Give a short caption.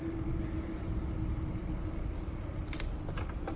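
Bicycle rolling along a paved trail.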